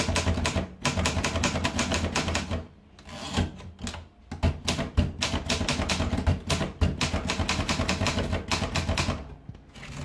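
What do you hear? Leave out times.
Orbis manual portable typewriter.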